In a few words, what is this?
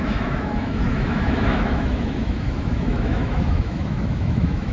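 jet engine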